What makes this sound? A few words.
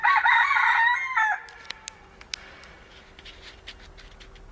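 rooster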